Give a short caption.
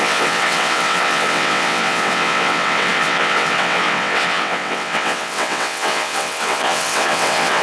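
LMS Black 5 steam locomotive working, with steady hissing steam and a rapid run of exhaust beats.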